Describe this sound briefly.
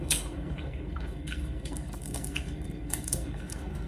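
Boiled crawfish being peeled and eaten close to the microphone: scattered wet cracks and squishes of shell, with chewing.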